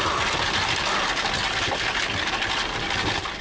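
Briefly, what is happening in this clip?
Ice rattling in a paper fountain-drink cup held in a hand: a dense jumble of small clicks and clinks.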